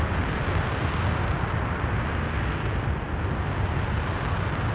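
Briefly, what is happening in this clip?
RS-25 liquid-hydrogen/liquid-oxygen rocket engine firing at steady thrust in a ground hot-fire test.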